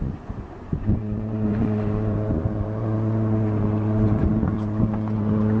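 Wind buffeting the microphone, then about half a second in, the Mein Schiff 5 cruise ship's horn starts a long, deep, steady blast.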